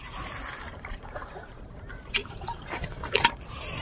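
Sea water lapping and washing against shoreline rocks, with a few sharp clicks in the second half.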